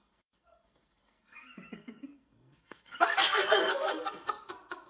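Human laughter: a burst of rapid, pulsing laughs about three seconds in, lasting around two seconds. A short wavering pitched sound comes just before it, near two seconds.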